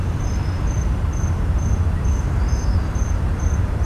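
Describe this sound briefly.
Crickets chirping in a steady, regular pulse.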